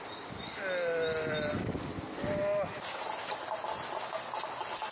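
A sheep bleats twice: a long call about a second in and a shorter one soon after. Then footsteps and rustling in dry leaves and twigs underfoot take over, louder than the bleats.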